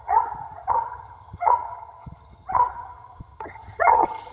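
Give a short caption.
Coonhound barking treed at a raccoon.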